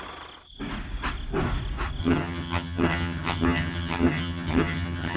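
Steam train chugging: evenly spaced chuffs about four a second over a low rumble, starting about half a second in.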